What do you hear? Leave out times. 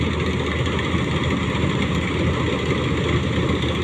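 Guru Nanak 985 combine harvester running steadily while cutting wheat, its engine and threshing machinery growing gradually louder as it comes close.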